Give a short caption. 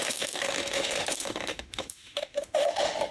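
Close-up handling of a Smarties cardboard tube, opened and its sugar-shelled chocolates rattled and poured out onto a wooden board. Long bouts of dense, rapid rattling and crackling, with short pauses between.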